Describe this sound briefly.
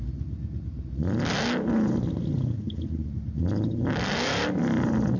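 Exhaust of a Whipple-supercharged Ford Coyote 5.0 V8 idling with the car standing still, blipped up and down in a series of free revs.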